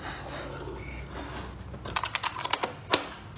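A quick run of sharp clicks and taps, about two to three seconds in, from handling a metal drywall taping banjo while recovering the mud-coated paper tape that has come loose from it.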